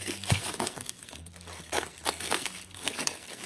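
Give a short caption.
Plastic bubble wrap crinkling and crackling in irregular bursts as it is handled and cut open with scissors.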